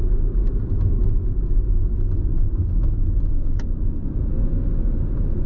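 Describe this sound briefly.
A car driving at a steady speed: an even road and engine rumble heard from inside the car.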